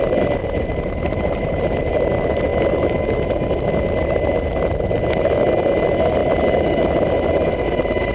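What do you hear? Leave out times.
Rescue helicopter's turbine engine and rotor running steadily, heard from the open cabin door during a hoist, with a steady high whine under the noise.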